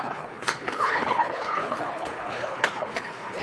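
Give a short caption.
Ice hockey in play: sharp, scattered clacks of sticks and puck on the ice and boards, over the echoing voices of players and spectators in the rink.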